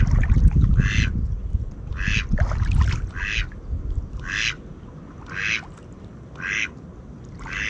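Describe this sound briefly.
A mallard quacking: scattered calls.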